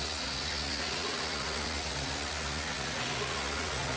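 A steady low hum with an even hiss over it.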